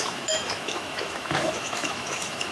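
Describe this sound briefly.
Eating sounds: chewing and mouth noises, with scattered small clicks and taps as fingers pick at steamed fish.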